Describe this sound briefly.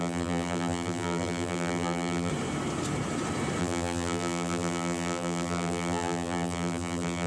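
Vertical pellet mill making rice husk pellets, a loud steady machine noise with a few steady humming tones from its motors.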